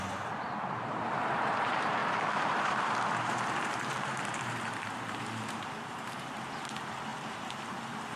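2014 Dodge Challenger R/T's 5.7-litre Hemi V8 running at low speed as the car drives slowly up the street and turns in, with tyre and road noise, loudest about one and a half to two and a half seconds in.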